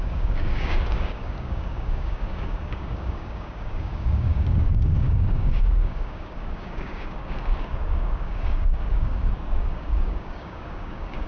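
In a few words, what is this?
compound bow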